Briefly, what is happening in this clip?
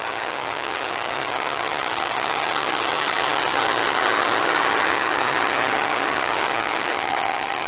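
Tsugaru 21 diesel railcar running and drawing nearer.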